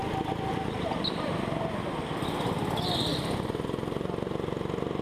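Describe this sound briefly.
Go-kart engine running hard, its note rising and falling as the throttle opens and closes through the corners, with brief high squeals from the tyres now and then.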